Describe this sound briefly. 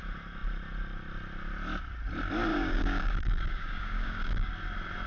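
A pit bike's small single-cylinder engine running as it is ridden, rising in pitch as it accelerates several times. Heavy wind rumble buffets the helmet-mounted microphone.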